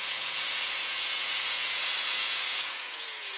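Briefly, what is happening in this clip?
Corded angle grinder spinning up and grinding down spot-welded steel brackets on a headlight ring, with a harsh grinding hiss.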